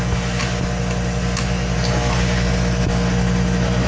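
Steady low electrical hum with a few faint, scattered clicks and taps as tools are handled against a solenoid's wire terminals.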